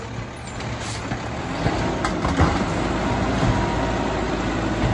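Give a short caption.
Mack LEU garbage truck's diesel engine revved hard again and again, its pitch rising and falling in long swells as it drives the hydraulics of the McNeilus side-loader arm and packer.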